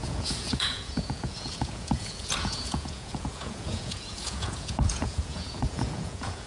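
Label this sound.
metal parts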